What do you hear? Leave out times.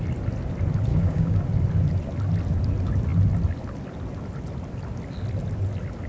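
Deep low rumbling and bumping of a glacier on the Greenland ice sheet moving, picked up through geophones.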